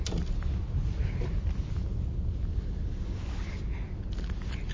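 Wind on the microphone, a steady low rumble, with a sharp click about a third of a second in and a few fainter ticks.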